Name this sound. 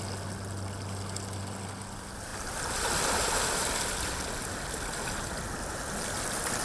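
ocean water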